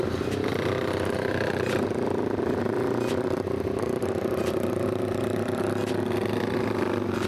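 Bored-up Yamaha Vixion single-cylinder motorcycle engine pulling away and then running at a steady cruise. Its note rises a little in the first second, then holds steady.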